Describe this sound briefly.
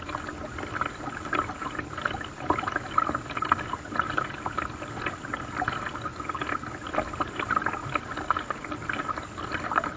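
Water lapping and splashing against the hull of a paddled small boat, with many small irregular splashes and ticks.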